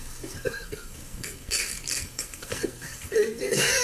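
A man laughing: breathy bursts of laughter about two seconds in, then a run of short voiced laughs near the end.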